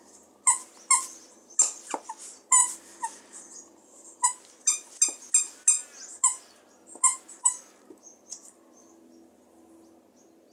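Squeaker in a small plush bunny dog toy squeaking as a dog chews it: a dozen or more short, sharp squeaks in quick irregular succession, stopping about eight seconds in.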